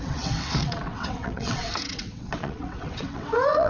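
Hot glue gun's trigger being squeezed, its feed mechanism creaking and clicking, amid light rustling of paper.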